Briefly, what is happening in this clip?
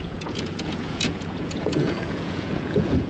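Wind buffeting the microphone and water lapping at a small fishing boat.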